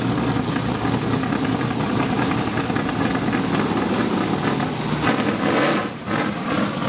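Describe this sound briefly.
Engines of vintage race cars driving past one after another at low speed, with revving.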